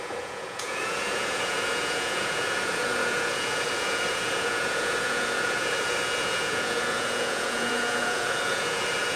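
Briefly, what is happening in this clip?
Handheld hair dryer running steadily, a rushing blast of air with a faint motor whine, as it heats car window tint film to soften its glue.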